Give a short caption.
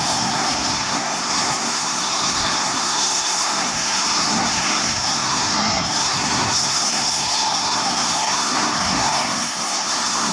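Wheel loader's diesel engine working steadily as it loads iron sand into a long dump trailer.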